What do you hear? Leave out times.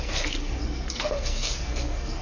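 Washed rice and water poured into a pressure cooker of spiced cooking water, splashing and trickling in several short bursts.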